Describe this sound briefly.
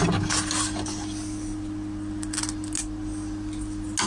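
Craft knife blade cutting and scraping through a thin wooden float stem on a plywood board, in irregular scrapes with sharp clicks, a few louder strokes among them. A steady low hum runs underneath.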